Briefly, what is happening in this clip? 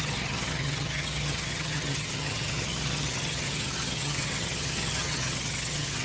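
Engine of a wooden river boat running steadily under way, with a constant hiss of water and wind over it; the engine's pitch shifts a little a few times.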